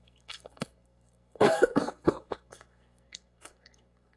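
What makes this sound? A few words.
cough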